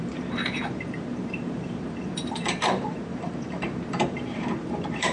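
Light metallic clicks and taps, several spaced a second or so apart, the loudest about halfway through and again near the end, as a metal retaining nut is fitted and hand-threaded onto a shower valve cartridge.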